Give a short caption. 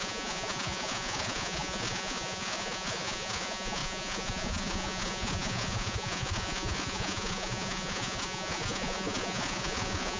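Steady rain hissing, with thunder rumbling low a few times.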